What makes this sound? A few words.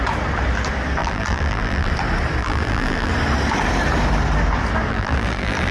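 horse hooves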